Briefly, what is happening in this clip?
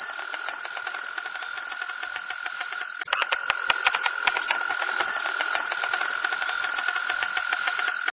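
Chirping insects such as crickets.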